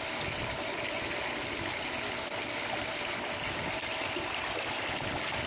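Steady trickling, lapping pool water as a child swims through it with fins.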